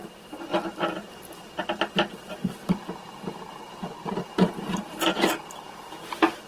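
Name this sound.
handling noise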